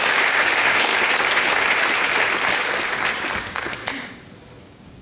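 Audience applauding, a dense clatter of many hands clapping that dies away about three and a half seconds in.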